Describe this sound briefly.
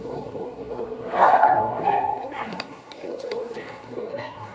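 Dogs barking on and off in a shelter kennel block, irregular sharp barks scattered through the stretch, with a long steady note held underneath in the later part.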